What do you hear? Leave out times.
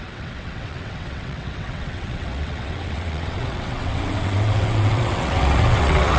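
Idling and creeping traffic.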